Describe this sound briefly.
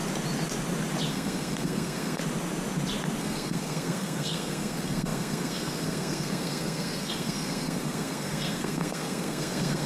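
Footsteps crackling over dry pine needles and twigs on a forest floor.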